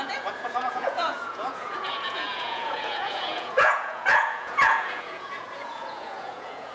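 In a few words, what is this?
dog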